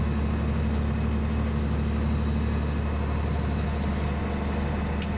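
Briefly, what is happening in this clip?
Detroit Diesel Series 60 engine of a Peterbilt 389 tractor pulling on the road, heard from inside the cab.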